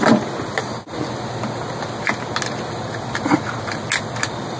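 A handful of faint, sharp clicks and taps from hands handling plastic water pipe and a hand tool, over near silence.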